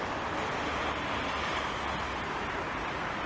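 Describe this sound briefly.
Street traffic as cars pass, with a two-horse carriage going by and its hooves clip-clopping on the road.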